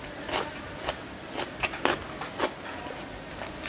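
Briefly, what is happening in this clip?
Close-miked eating: a person chewing handfuls of rice with crisp fried fish and chili paste, with irregular sharp crunches and wet mouth clicks scattered throughout.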